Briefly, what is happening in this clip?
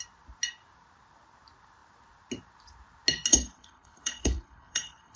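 Gel water beads being handled in a clear ribbed tray with a pointed tool and fingernails.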